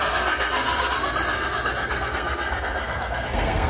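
Freight cars of a large-scale garden railway train rolling along the track away from the listener, their wheels running over the rails and fading as the train recedes. Near the end the sound gives way suddenly to a steady low rumble.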